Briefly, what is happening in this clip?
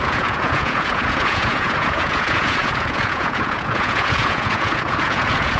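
Passenger express train running at speed, heard from on board: a loud, steady rush of wind and wheel-on-rail noise.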